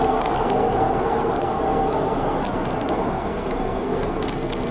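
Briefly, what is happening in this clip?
Shin Bundang Line subway train running steadily, heard from inside the carriage as a loud, even rumble with a low hum. Light clicks and rustles come from a plastic lollipop toy capsule and its wrapper being handled and opened.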